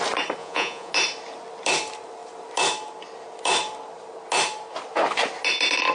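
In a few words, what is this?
hammer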